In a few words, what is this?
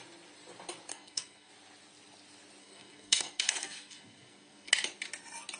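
spoon and pot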